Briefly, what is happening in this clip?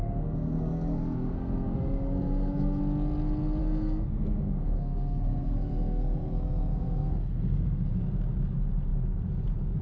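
Chevrolet Camaro engine at full throttle through a drag-strip pass, heard from inside the cabin.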